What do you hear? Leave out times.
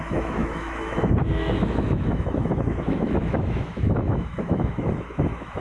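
Road traffic noise: cars running by on the road, a dense, uneven rumble with a steady hiss over it.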